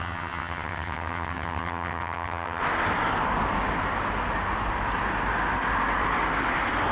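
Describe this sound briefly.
Road traffic.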